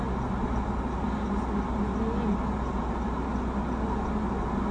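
Steady road and engine noise of a car driving at highway speed, heard from inside the cabin.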